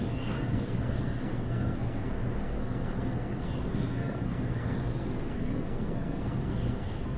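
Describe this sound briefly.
Steady low background hum and hiss, room tone between narration.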